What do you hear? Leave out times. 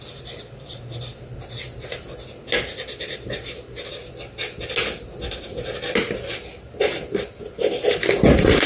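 Pen writing on the paper side of a peel pouch: faint scratching strokes in short, scattered bursts. A few louder rustles come from the pouch being handled.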